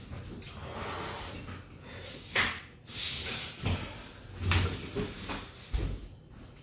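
Knocks and thumps from a leather office chair as a man pushes himself up out of it by the armrests, the heaviest thump a little under five seconds in, then footsteps on a hardwood floor. Between them come hard, blowing breaths.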